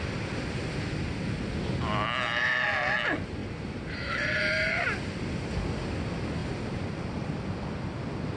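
Two sea lion calls, the first and louder about two seconds in, the second about a second later, each a wavering cry that ends in a falling glide, over the steady wash of ocean waves.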